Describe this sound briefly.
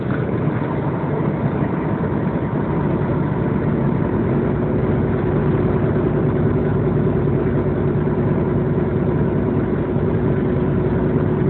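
Steady engine drone and road noise inside a vehicle's cab driving at speed on a snow-covered motorway, with a few steady humming tones.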